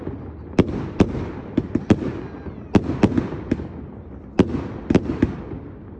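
Aerial firework shells bursting: about a dozen sharp bangs at uneven intervals, some in quick pairs and triplets, over a continuous hiss.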